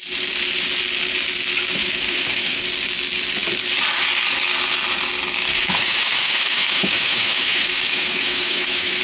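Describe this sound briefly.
Beef burger patty sizzling in a hot frying pan, a steady crackling hiss.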